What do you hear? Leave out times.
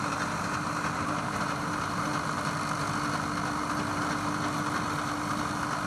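Claas Columbus combine harvester with a Zetor 4701 diesel engine running steadily while harvesting oats, its engine and threshing works making a constant drone with a steady hum.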